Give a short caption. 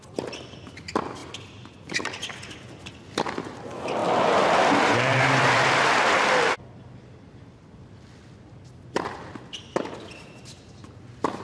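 Tennis rallies.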